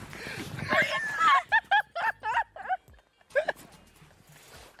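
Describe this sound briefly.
Rushing, scraping noise of a sled sliding over snow, with the microphone knocked about.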